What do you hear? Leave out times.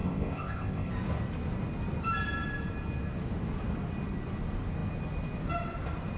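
Metro station escalator running, a steady low mechanical rumble echoing in the long tunnel.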